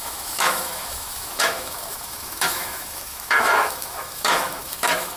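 Metal bench scraper striking and scraping across the steel griddle top about once a second as it pushes the edges of an egg omelet in to shape, over a faint sizzle of the egg cooking.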